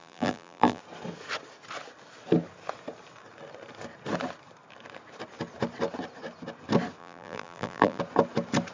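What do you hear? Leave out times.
Hand axe and chisel cutting a dovetail notch in a log: irregular sharp chops and knocks with wood scraping between them.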